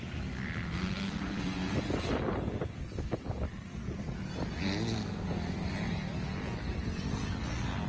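Several dirt bike engines revving up and down as the bikes ride and turn, their pitch rising and falling over one another.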